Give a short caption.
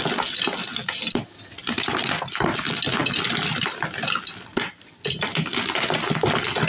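Pressed blocks of gym chalk being squeezed and crumbled by hand into powder: a dense, crunchy crackle of many small snaps.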